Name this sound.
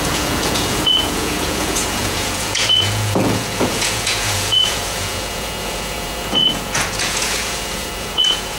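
patient monitor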